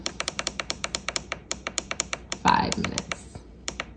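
Control-panel beeps of a Ninja Foodi multi-cooker: a rapid run of short beeps, about seven a second, as the timer button is held to step the cooking time down. A brief breathy noise comes about two-thirds of the way in.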